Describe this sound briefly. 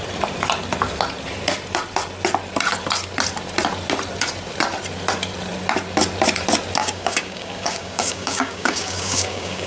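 Metal spoon repeatedly scraping and knocking against a steel bowl as thick ground masala paste is pushed out into a clay pot, many sharp irregular clicks, over a low sizzle of onions frying in coconut oil.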